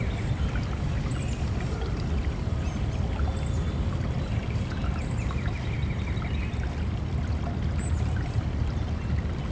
Recording from stream in Compton Gardens and Arboretum
Arkansas, United States, 22 April 2022, 07:49